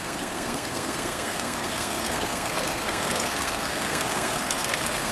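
Steady hiss of rushing floodwater pouring over a driveway and through a culvert, growing a little louder.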